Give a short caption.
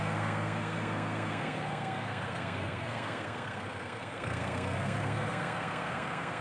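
Diesel farm tractor engine working hard as it pulls a trolley loaded with earth up a dirt ramp.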